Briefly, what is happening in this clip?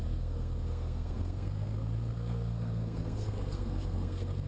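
Cessna 152's Lycoming O-235 four-cylinder engine and propeller running at low power, heard from inside the cabin.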